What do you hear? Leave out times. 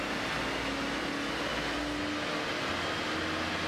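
Audi A6 3.0 V6 TDI bi-turbo diesel at full load on a chassis dyno during a power run, its revs climbing slowly through the pull together with the steady noise of the tyres on the rollers.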